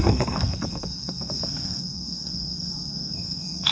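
Steady high-pitched chorus of chirping insects, with a few clicks and knocks during the first second and one short sharp sound near the end.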